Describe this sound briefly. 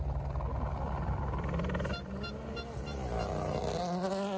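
Rally cars passing one after another at full speed, four passes in all. Each is a turbocharged four-cylinder engine revving hard, its pitch climbing and dropping sharply through gear changes as the car comes through the bend and away.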